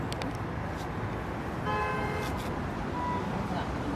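Steady low rumble of distant road traffic, with a vehicle horn sounding once, briefly, about two seconds in.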